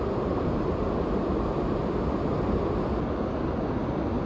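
Steady rushing of high creek water pouring over and around a low-water slab.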